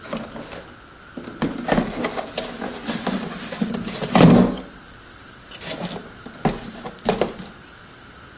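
RC jet boat hull being handled and turned on a wooden table: scraping and knocking, with one loud thump about halfway through.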